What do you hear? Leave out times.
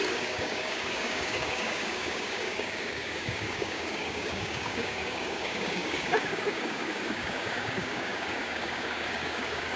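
River water rushing steadily over shallow rapids.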